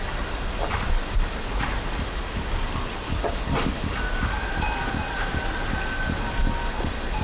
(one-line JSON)
{"title": "Crete, Samaria Gorge - sheep afternoon", "date": "2012-09-29 15:22:00", "description": "a herd of sheep grazing in the scorching afternoon", "latitude": "35.24", "longitude": "23.97", "altitude": "55", "timezone": "Europe/Athens"}